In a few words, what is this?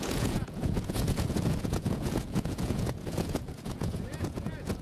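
shouting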